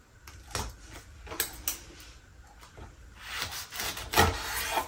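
A kitchen knife sawing through a rolled tortilla wrap on a wooden cutting board. A few light clicks and taps come first, then a longer sawing cut with sharp taps on the board near the end.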